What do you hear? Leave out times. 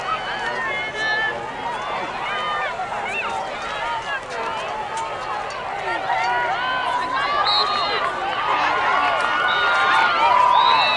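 Many girls' voices calling and shouting over each other across an open playing field.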